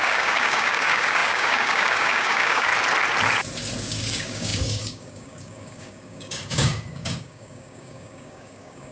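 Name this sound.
water tap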